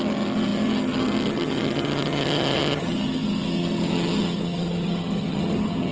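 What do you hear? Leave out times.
Stock race car's engine heard from inside the cockpit under racing load.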